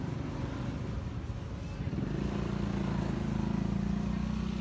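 An engine running close by, with a steady low hum that grows louder about halfway through, over general street noise.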